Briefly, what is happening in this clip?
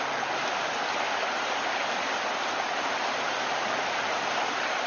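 Steady rushing of running water from a stream, even and unbroken.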